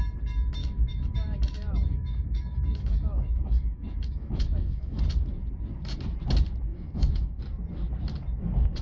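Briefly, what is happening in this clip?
Inside a vintage passenger coach hauled by an Hr1 steam locomotive: a steady low rumble from the moving train, with frequent knocks and rattles from the wheels and the coach.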